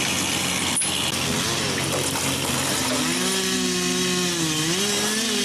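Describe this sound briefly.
Two-stroke chainsaw engines running and cutting through wood, the engine pitch rising and falling with the cut throughout, with a steady hiss of sawing.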